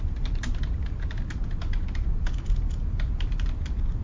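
Typing on a computer keyboard: a quick, irregular run of key clicks as a short phrase is typed.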